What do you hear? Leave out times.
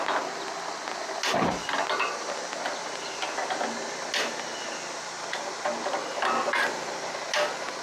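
A few separate sharp clicks and clacks at a gas grill's burners as it is lit by hand with a lighter, since the grill's push-button igniter does not work.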